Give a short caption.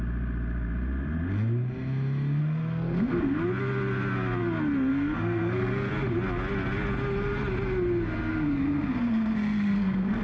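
Suzuki GSX-R inline-four motorcycle engine in a Jedi single-seater racing car, heard from onboard.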